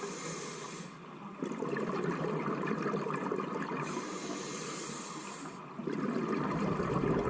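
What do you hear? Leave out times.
A scuba diver breathing through a regulator underwater: each inhale is a hiss through the demand valve and each exhale a gurgling, rumbling rush of bubbles.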